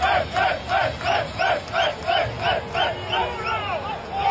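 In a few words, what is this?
chanting team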